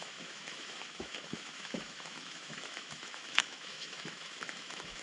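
Rain falling in forest: a faint steady hiss with scattered drops ticking, and one sharper tick about three and a half seconds in.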